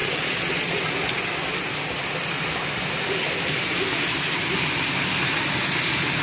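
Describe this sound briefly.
Torrential rain pouring down in a steady, dense hiss.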